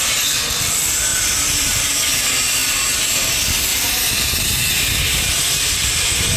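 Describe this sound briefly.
Handheld angle grinder cutting through steel tubing: a steady high whine over a continuous hiss that runs without a break.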